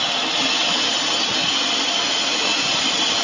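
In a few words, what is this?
background noise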